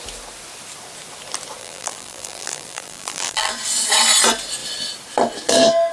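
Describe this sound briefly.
Parchment paper rustling and crinkling as a lined metal cake pan is handled.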